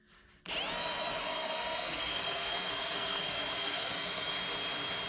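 Power drill turning a spot weld cutter into a spot weld on a 2007 Ford Explorer's body panel: a steady motor whine with the cutter grinding the sheet metal. It starts suddenly about half a second in, and its pitch steps up about a second later, then holds.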